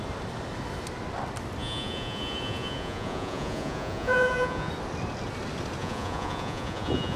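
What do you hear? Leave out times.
Wind rushing over the microphone and city traffic heard from a moving motorcycle.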